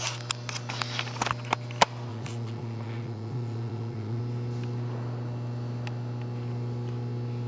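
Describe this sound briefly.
Steady low hum with a ladder of higher overtones, unbroken throughout.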